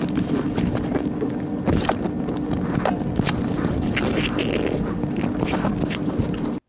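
A plastic squeeze bottle of Buldak hot sauce being squeezed over food: sputtering squirts of sauce and air with sharp pops and clicks. The sound cuts off abruptly about six and a half seconds in.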